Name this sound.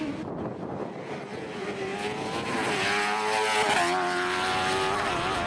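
race car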